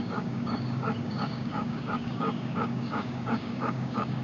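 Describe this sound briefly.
Golden retriever wading in shallow water.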